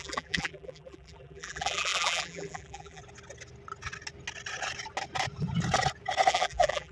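Clicks and scrapes of a phone's frame and display being handled with metal tweezers on a bench. There are two longer rasping scrapes, about one and a half seconds in and about five and a half seconds in.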